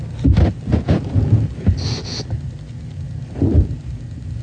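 Dull low thumps from movement on a mattress, several in the first second and one more a little before the four-second mark. A brief soft swish of a playing card being laid down comes about two seconds in.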